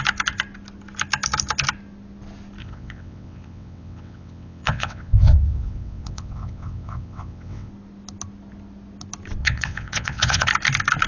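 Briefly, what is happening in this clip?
Typing on a computer keyboard.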